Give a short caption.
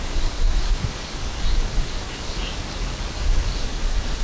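Small birds chirping in short calls.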